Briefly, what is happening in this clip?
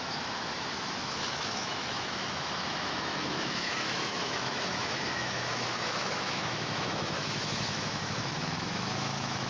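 Road traffic: motor vehicles running and passing.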